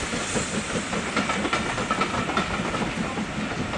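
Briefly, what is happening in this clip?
Two LMS Black Five 4-6-0 steam locomotives working hard together to pull a train away: a loud steam hiss over a fast, steady beat of exhaust chuffs.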